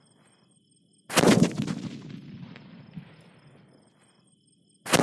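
Sutli bomb firecrackers going off: two sharp, very loud bangs, the first about one and a half seconds in and the second near the end, each followed by a long fading echo. Before the first bang the burning fuse fizzes faintly.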